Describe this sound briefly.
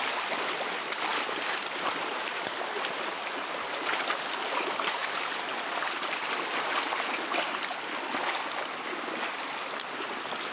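Flash-flood runoff rushing in a shallow, churning sheet over forest ground and down a dirt driveway, a steady rushing-water noise from heavy overflow. Small sharp ticks and splashes are scattered through it.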